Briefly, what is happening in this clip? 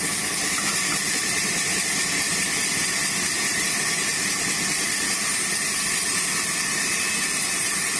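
Large sawmill band saw running steadily while it resaws a teak plank, with a continuous high whine over the machine noise.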